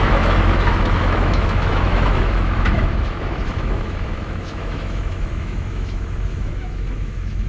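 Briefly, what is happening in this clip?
MTZ-82 tractor's four-cylinder diesel engine running as it tows two trailers of round hay bales past, with clatter from the trailers.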